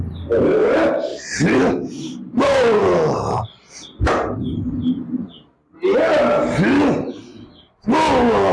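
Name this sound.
human scream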